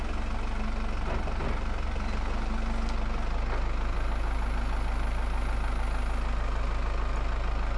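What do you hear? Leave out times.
Turbocharged telehandler engine running steadily.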